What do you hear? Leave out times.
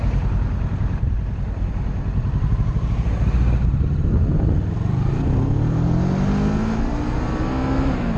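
Kawasaki Ninja 650 parallel-twin engine running under way.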